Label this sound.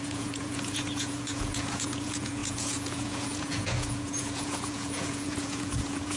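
puppy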